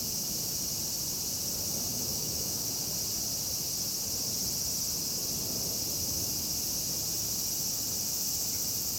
Soundscapes > Nature
Cicadas in Nakameguro, Tokyo
I recorded really loud cicadas around the Meguro River from the window of my office in Nakameguro. You can also hear distant traffic.
cicadas, field-recording, insect, japan, summer, tokyo